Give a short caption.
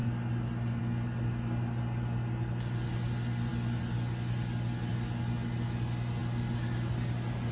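Steady electric motor hum with a low drone and fainter overtones, from the high-pressure misting pump of a greenhouse evaporative cooling system running while it sprays mist at about 150 psi.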